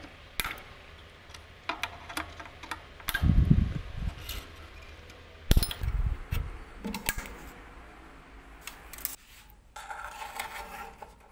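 Handling and tool noises at a workbench: scattered sharp clicks and small taps, a dull thud about three and a half seconds in, a louder knock about five and a half seconds in, and a short stretch of rubbing or scraping near the end.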